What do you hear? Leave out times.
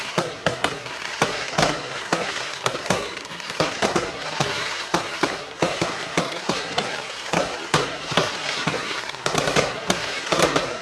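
Professional fireworks display.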